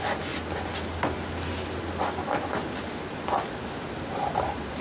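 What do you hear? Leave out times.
Black Faber-Castell colored pencil scratching faintly over a painted page in short outlining strokes, with a few small clicks.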